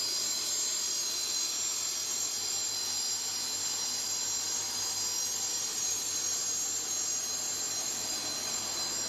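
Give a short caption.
Superfine pulverizer grinding mill and its dust-collector fan running steadily while grinding feed: a constant loud mechanical din with several steady high-pitched whining tones and a low hum.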